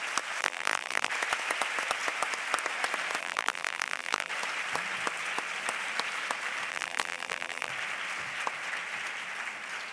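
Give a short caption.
Audience applauding after a talk.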